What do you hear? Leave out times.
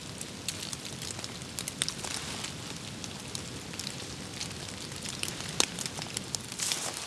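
Winter forest ambience.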